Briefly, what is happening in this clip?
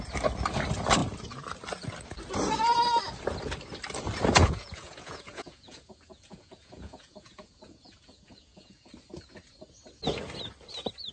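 Farm animals calling.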